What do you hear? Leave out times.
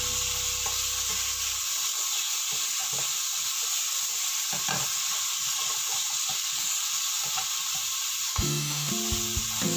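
Pork, mushrooms and garlic sizzling in oil in a frying pan, with a steady frying hiss. A wooden spatula stirs and scrapes them, with a few light knocks on the pan.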